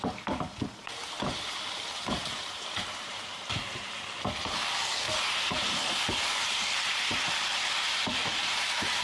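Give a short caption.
A wooden spatula stirs and scrapes spiced masala and chicken pieces around a nonstick kadai while the oil sizzles.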